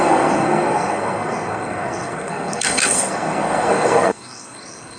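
A pan of kangkong and sardines cooking with a steady hiss. A metal utensil clinks twice against the pan about three seconds in, and the hiss cuts off suddenly a little over a second later.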